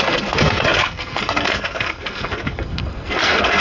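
Thin aluminium stove windscreen rattling and clattering as it is handled around a gas-canister camp stove, in a quick run of knocks during the first second and again near the end.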